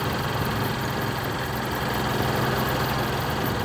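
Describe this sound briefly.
A motorcycle engine runs steadily while under way, with wind and road noise throughout.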